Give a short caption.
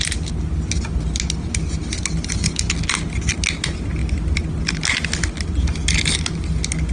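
Plastic action figure being handled and posed: scattered sharp clicks and taps of plastic parts and joints.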